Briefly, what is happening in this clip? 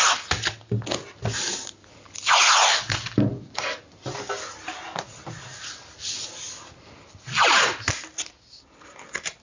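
Masking tape pulled off the roll in several short rips and rubbed down by hand along the edges of a spoiler panel, masking it before spraying.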